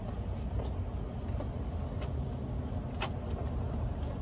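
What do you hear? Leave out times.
Parking-lot background noise: a steady low rumble of passing and idling cars.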